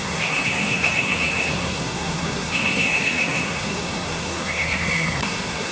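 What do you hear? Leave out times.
A small animal chirping.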